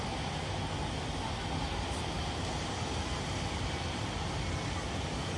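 Steady hum of an LRT Jabodebek train standing at the platform with its doors open, its rooftop air-conditioning and the station's noise running evenly.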